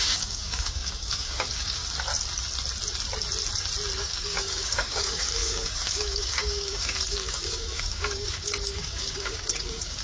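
Slices of pork belly sizzling in fat on a round griddle pan over a portable gas stove, with sharp crackles and clicks as the meat spits and is turned with tongs.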